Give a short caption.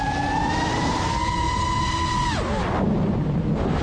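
FPV racing quadcopter's brushless motors whining, with propeller rush under them. The pitch creeps up.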